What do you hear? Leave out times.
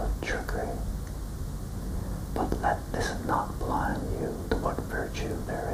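A man whispering lines of a poem in a slow reading, with short pauses between phrases.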